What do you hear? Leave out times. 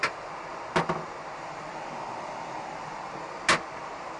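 Steady in-flight cabin noise of a Boeing airliner inside its lavatory.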